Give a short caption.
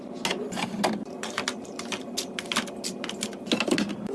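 Restocking sounds.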